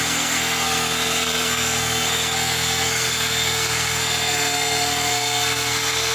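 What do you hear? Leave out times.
Corded electric carving knife running, its motor driving the twin reciprocating blades through pick-and-pluck foam.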